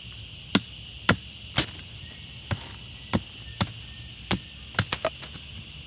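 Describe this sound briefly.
Machete blade chopping into a wooden pole.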